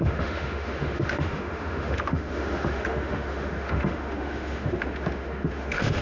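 Small waves lapping and slapping against an inflatable boat's rubber hull, with scattered light knocks and a low wind rumble on the microphone. About five and a half seconds in, the sound gets louder and brighter.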